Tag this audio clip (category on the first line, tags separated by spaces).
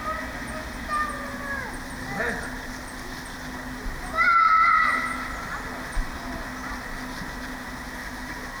Soundscapes > Nature
field-recording weather-data